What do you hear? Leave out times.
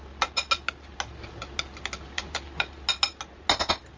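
Metal spoon clinking against a glass mixing bowl while stirring chopped lettuce and onion into a mayonnaise dressing.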